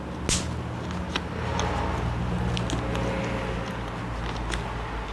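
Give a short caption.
Steady low room hum with scattered sharp clicks and light taps.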